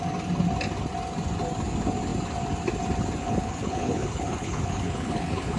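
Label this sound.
level crossing alarm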